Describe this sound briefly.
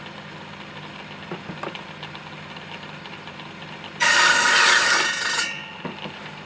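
Table saw running steadily.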